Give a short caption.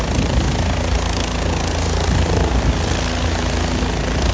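Light helicopter running close by, its rotor and turbine making a steady, loud sound.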